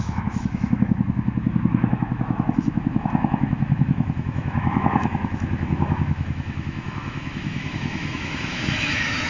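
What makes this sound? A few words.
train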